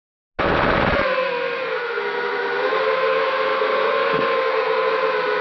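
Silent for about a second, then the brushless motors of an FPV racing quadcopter start up, heard through its onboard camera: a brief loud rush, then a steady high whine with small wobbles in pitch.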